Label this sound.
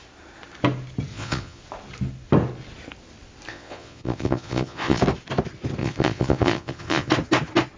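wood knocking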